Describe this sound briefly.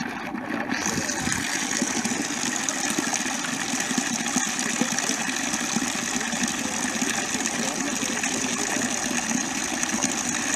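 Water pouring from a fountain spout and cascading down a flight of stone steps.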